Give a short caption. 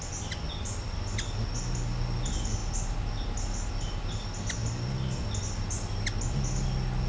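Ruby-throated hummingbird giving short, high chip notes, singly and in small runs, over a steady high whine and a low hum.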